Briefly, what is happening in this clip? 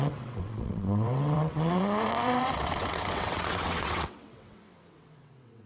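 Car engine through a large single exhaust, revved from idle: a few quick throttle blips.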